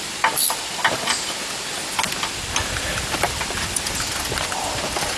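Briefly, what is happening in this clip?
Scattered clicks and metallic clinks of a hand wrench and socket working on the log splitter's wheel hub.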